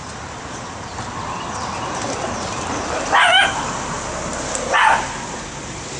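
Small dog giving three short, high-pitched barks: two in quick succession about three and a half seconds in, then one more about a second and a half later.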